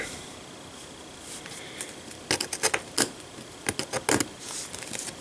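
Small metal hand tool clicking and tapping against the bent aluminium corner of an iPad Air's frame: two quick clusters of sharp clicks about halfway through.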